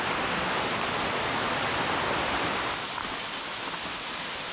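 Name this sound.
rushing noise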